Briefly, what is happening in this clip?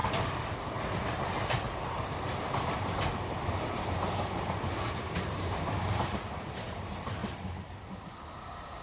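JR Freight container train passing at speed.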